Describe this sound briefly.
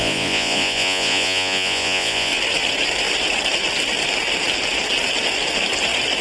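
Studio audience applauding steadily.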